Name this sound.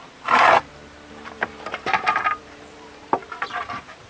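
wooden boards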